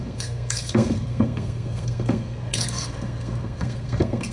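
A metal fork clinking and scraping against a stainless-steel bowl as guacamole is stirred: irregular taps, the sharpest about a second in, with a short scrape near the three-second mark.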